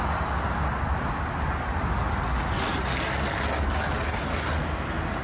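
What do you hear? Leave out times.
Steady outdoor background noise, a low rumble and hiss like distant road traffic.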